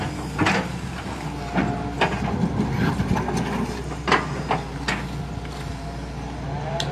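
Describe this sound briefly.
Hitachi EX200 excavator's diesel engine running steadily under hydraulic load, with several sharp metallic clanks and knocks as the bucket and tracks work the dirt bank.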